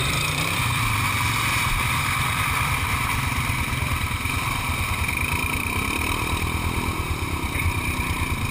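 ATV engine idling with a steady low putter, while another four-wheeler's engine is heard faintly, rising and falling in pitch as it drives through the mud pit.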